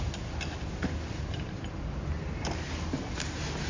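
Light clicks and taps scattered irregularly over a low steady hum.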